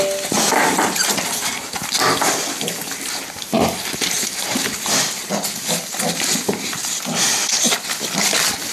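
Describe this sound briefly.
Piglets suckling at a sow: scattered short grunts, snuffles and suckling noises.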